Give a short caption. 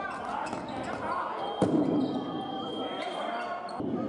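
Basketball being dribbled on a sports-hall floor amid live play, with players' and spectators' voices calling out throughout.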